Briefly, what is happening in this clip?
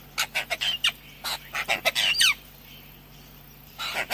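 A small group of apostlebirds giving short calls in scattered bursts.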